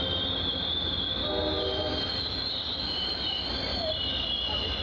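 Amtrak passenger cars rolling slowly past with a high, wavering squeal of brakes and wheels throughout as the train slows into the station, over a steady low rumble. A lower steady tone comes and goes briefly about two seconds in.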